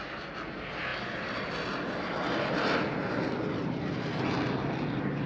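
Eurofighter Typhoon's twin EJ200 jet engines, heard as a loud, steady rush of jet noise during a slow pass with the landing gear down. The noise swells to its loudest about three seconds in.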